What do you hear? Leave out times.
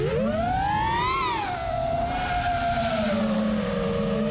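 FPV racing quadcopter's brushless motors and propellers whining, heard through the onboard camera.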